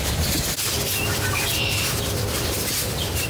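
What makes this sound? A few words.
bird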